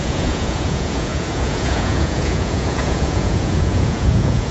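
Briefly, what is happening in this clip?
Hailstorm: a dense, loud hiss of hail and rain driven by strong wind, with wind buffeting the microphone.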